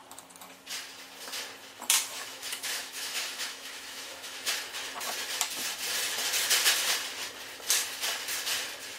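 Hands handling the wooden frame of a folding deck chair as a broken rail is worked free: scattered light knocks and clicks of the rails with scraping and rubbing between, over a faint steady hum.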